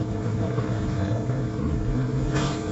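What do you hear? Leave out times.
Motorcycle engines heard from onboard cameras across several spliced clips, the sound changing abruptly at each cut.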